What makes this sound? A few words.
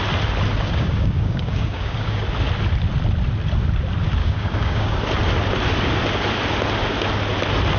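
wind and surf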